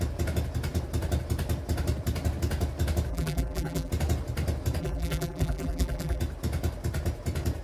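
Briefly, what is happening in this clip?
1993 Harley-Davidson Fat Boy's air-cooled Evolution V-twin idling steadily with its loping 'potato-potato' beat, a rapid run of uneven exhaust pulses.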